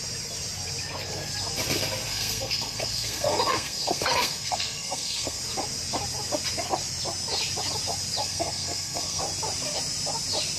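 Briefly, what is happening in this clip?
Chickens clucking.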